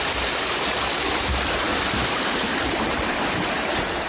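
Small forest stream running: a steady rush of water, with a soft low thump about one and a half seconds in.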